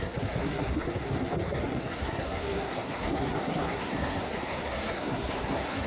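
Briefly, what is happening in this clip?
Sea surf breaking and washing over a pebble and rock shore, with wind on the microphone.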